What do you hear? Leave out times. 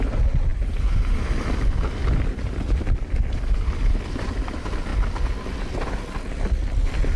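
Mountain bike riding fast down a dirt trail: wind buffeting the chest-mounted camera's microphone, a steady low rumble, over tyre noise on the dirt and a few short rattles from the bike.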